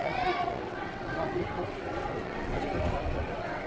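A large crowd of men's voices, many people speaking and calling out at once and overlapping, with no one voice standing clear.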